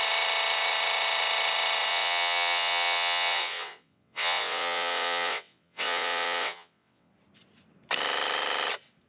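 Battery-powered piston pump of a Graco Ultimate QuickShot airless paint sprayer buzzing while it sprays water, running for about five seconds, then in three shorter bursts as the gun's trigger is pulled and released.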